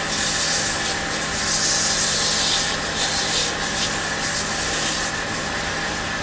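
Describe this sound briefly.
Shoe-repair finishing machine (GP-Combi-140) running with a steady motor hum while a leather boot is sanded on its spinning wheel.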